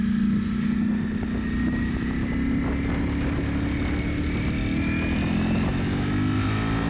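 2022 Ducati Panigale V4's V4 engine pulling hard in first gear, its pitch rising steadily as the bike accelerates, over steady wind and road rush.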